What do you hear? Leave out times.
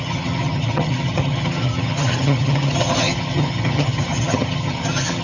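A steady low mechanical hum.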